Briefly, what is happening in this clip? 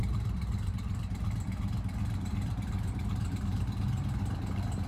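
Exhaust of a 1940 Ford pickup's LS3 V8 idling steadily with a deep rumble.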